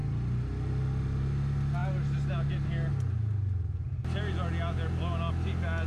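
Engine of a Polaris Ranger utility vehicle running close by, its low note stepping up and down a few times as the throttle changes.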